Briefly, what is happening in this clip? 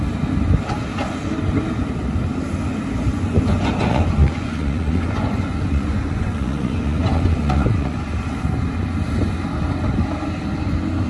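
Diesel engines of heavy earthmoving machines running steadily under load, chiefly a Caterpillar 320C hydraulic excavator digging wet mud, with a few short knocks scattered through.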